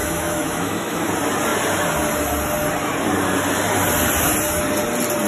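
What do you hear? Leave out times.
Shark upright vacuum cleaner running steadily as it is pushed back and forth over a rug, its noise swelling and easing gently with the strokes.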